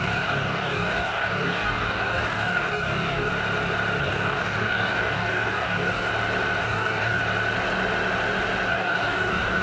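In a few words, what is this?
motorcycle engine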